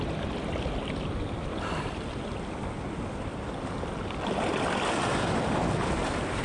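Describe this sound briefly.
Small sea waves washing against the shore, with wind buffeting the microphone.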